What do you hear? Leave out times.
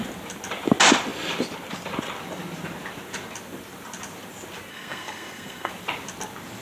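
Scattered faint clicks of a computer mouse as files are browsed.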